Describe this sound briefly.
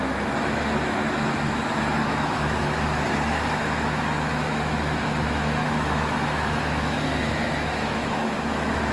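Toro Groundmaster 7210 zero-turn mower's 33 hp Kubota three-cylinder diesel engine running steadily as the mower drives.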